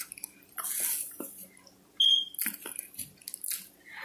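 A person chewing and biting food close to the microphone: irregular mouth clicks and short crunchy bursts, with a brief high squeak about halfway through.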